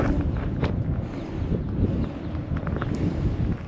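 Footsteps of a hiker climbing a stony hillside trail, irregular steps over a low rumbling noise.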